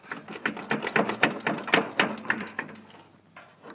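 Rapid clicking and rattling of metal and plastic as a rusted-in wiring plug is worked back and forth on a Gravely 430's key switch, dying down about three seconds in.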